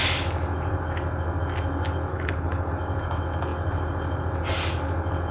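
Rabbit chewing a piece of carrot: a handful of small crisp crunches in the middle, between two short soft rustles, over a steady low hum.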